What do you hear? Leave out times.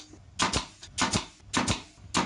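A pin nailer firing pins to fix glued plywood packers down onto a panel.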